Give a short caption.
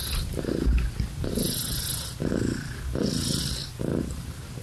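Long-haired white Persian-type cat purring softly.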